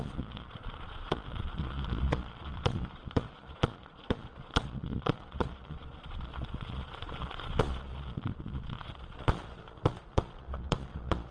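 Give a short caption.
Aerial firework shells bursting in a display.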